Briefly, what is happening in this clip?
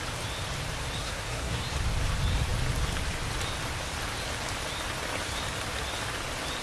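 Steady rain falling.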